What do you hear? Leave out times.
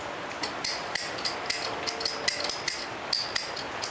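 A flint striker squeezed over and over, its flint scraping to throw sparks at the gas bubbling off a cut-open lithium polymer cell in water. It makes runs of rapid, sharp clicks with short pauses between, over a steady fizzing hiss from the cell reacting in the water.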